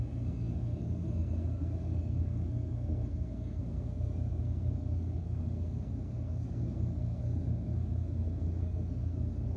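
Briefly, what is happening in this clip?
Douglas DC-3's radial piston engines and propellers droning steadily in level flight, heard from inside the cabin beside the wing: a deep, even, unchanging drone.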